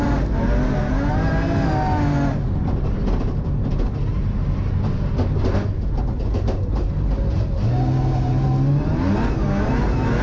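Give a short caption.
BMW M3 rally car's engine, heard from inside the cockpit, revving hard on a snow stage. The revs climb and drop again and again through gear changes and brief lifts off the throttle.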